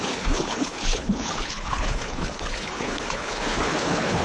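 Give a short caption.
Shallow seawater sloshing and splashing as someone wades through it and dips a fish into the water, with scattered small splashes over wind on the microphone.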